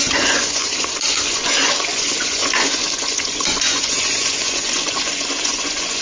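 Chicken masala sizzling in a metal pressure cooker pot while a perforated metal ladle stirs it, clinking and scraping against the pot several times. The sound breaks off for a moment near the end.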